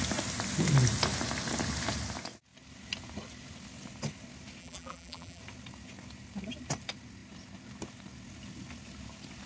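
Pieces of bread dough deep-frying in a pan of hot oil, sizzling. The loud sizzle cuts off abruptly about two seconds in, giving way to a much quieter sizzle with scattered sharp pops.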